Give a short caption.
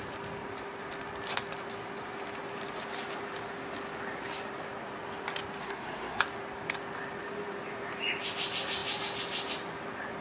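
Plastic handling sounds of a budget feature phone being assembled: scattered small clicks and rubbing as the battery and snap-on back cover are fitted.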